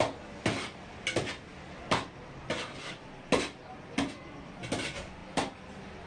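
Metal serving spoon clanking and scraping against a large metal rice pan and ceramic plates as rice is dished up: about ten sharp knocks at uneven spacing, stopping shortly before the end.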